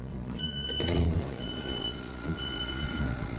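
Passenger train's doors at a station stop: a high beep, then the doors sliding open with a loud rush of noise, followed by a high warning beep repeating about once a second, over the low hum of the standing train.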